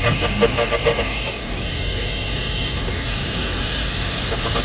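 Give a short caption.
Battery-operated grinding pen buzzing faintly as its tip grinds at a motherboard trace beside a via whose pad has corroded away.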